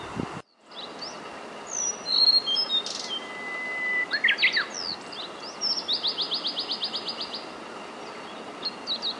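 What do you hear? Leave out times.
Blue-and-white flycatcher singing.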